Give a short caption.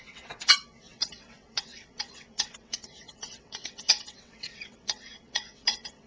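A metal spoon clinks and scrapes against a bowl and a glass baking dish while a thick cream-cheese sauce is scooped out and spread.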